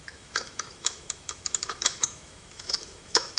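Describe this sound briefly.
Small sharp clicks and taps of a cordless impact driver's plastic housing and parts being handled and fitted together by hand.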